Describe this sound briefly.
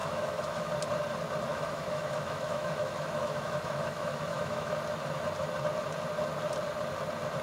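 Wood stove burning a full load of firewood: a steady rushing of flames and draft, with a few faint crackles from the burning wood.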